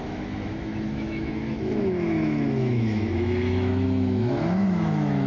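Several rear-wheel-drive folk-race cars' engines revving as they race. Their pitch falls and climbs again through gear changes and corners, and the sound grows louder about one and a half seconds in.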